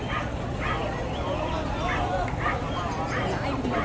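Several puppies yipping and whining in a pen, short high cries coming about twice a second and overlapping.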